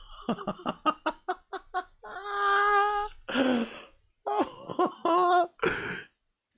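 A man laughing: a quick run of short ha-ha bursts, then a long high-pitched held laugh, then more bursts.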